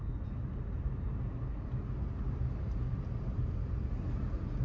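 Steady rumble of a moving car heard from inside the cabin: road, engine and wind noise. It cuts off abruptly near the end.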